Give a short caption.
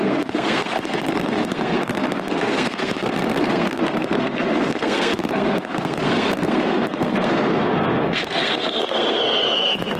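Mascletà by Pirotecnia Ferrández: a dense, unbroken barrage of firecracker bangs.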